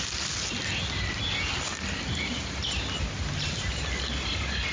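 Outdoor ambience: a steady low rumble with a few short, faint bird chirps scattered through it.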